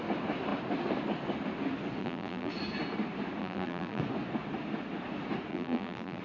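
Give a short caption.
Freight train of covered hopper cars rolling away, a steady rumble of wheels on rail that fades throughout, with regular clicks as the wheels cross rail joints.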